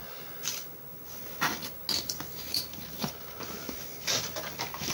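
Hands handling foil booster packs, a card and small metal pieces on a playmat: soft rustling with scattered sharp clicks and taps, the sharpest a little past two seconds in and again about four seconds in.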